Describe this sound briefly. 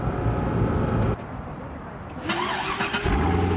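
Lingenfelter twin-turbo 427 V8 of a Corvette. The engine is first heard running from inside the cabin.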